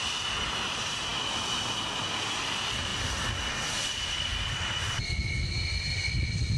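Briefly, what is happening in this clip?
Military jet engines running on the ground: a steady turbine whine over a heavy rumble.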